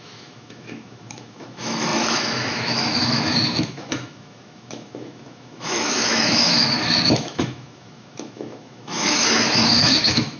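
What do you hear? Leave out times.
Scoring knife drawn along a steel straightedge across .025-inch aluminum sheet.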